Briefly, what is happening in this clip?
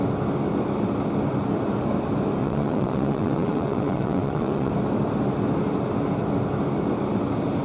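Boeing 787-9 Dreamliner's twin jet engines at takeoff power: a steady roar with a low hum beneath it, through the takeoff roll and steep climb-out.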